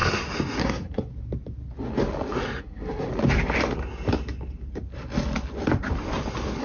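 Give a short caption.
A folding knife's blade stabbing and scraping into clear packing tape on a cardboard box: crackling and tearing of the tape and rustling of the cardboard, with a few sharp knocks.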